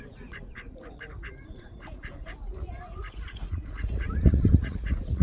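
Mallard ducks quacking, a rapid run of short calls. About four and a half seconds in, a louder low rumbling noise comes in over them.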